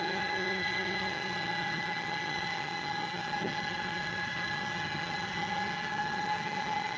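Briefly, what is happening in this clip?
Electric hydraulic pump of a Ford Transit tipper body running with a steady whine as the telescopic ram lifts the bed.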